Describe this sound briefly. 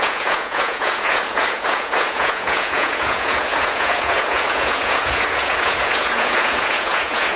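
A large crowd applauding: steady, dense clapping from many hands.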